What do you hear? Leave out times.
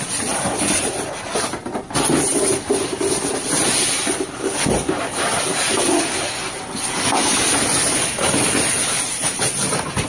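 Hand-handling of packaging during unpacking: paper and plastic wrap rustling and polystyrene foam rubbing and knocking, in irregular rustles with scattered sharp taps.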